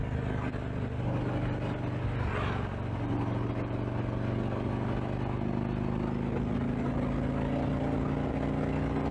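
A Harley-Davidson Street Glide Special's V-twin engine running on the road. The engine note eases off about one and a half seconds in, then climbs slowly as the bike picks up speed, with a brief rush of noise about two and a half seconds in.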